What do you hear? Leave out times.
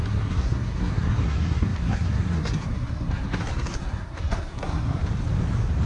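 Heavy wind buffeting a camera's microphone on a fast mountain-bike descent, over the rumble of knobbly tyres rolling on a dirt trail. Sharp knocks and rattles from the trail bike come several times as it hits rocks and roots.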